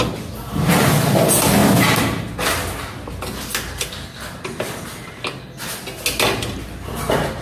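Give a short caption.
Handling and fitting the cover plate of an MCB distribution board: irregular knocks, clicks and scraping, with a few louder rattling handling noises, as the plate is set in place and screwed down.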